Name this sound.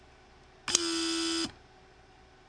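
vacuum pump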